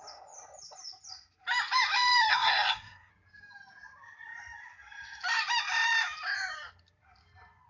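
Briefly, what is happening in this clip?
Gamefowl roosters crowing.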